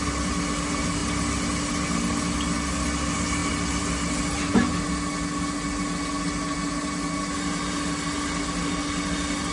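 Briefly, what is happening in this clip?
Benchtop CNC milling machine's spindle running steadily.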